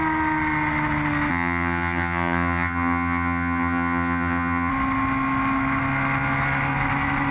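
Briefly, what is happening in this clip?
Motorcycle engine heard from a camera mounted on the bike, over steady wind rush.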